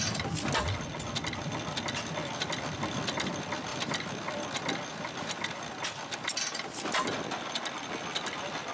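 4 HP Reeves antique stationary gas engine running with its flywheel belted to a variable-speed drive: a rapid, irregular mechanical clicking, with louder thumps about half a second in and again about six and a half seconds in.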